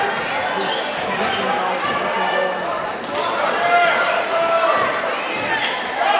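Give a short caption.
Basketball bouncing on a hardwood gym floor during play, with players, coaches and spectators shouting over one another, echoing in the large gym.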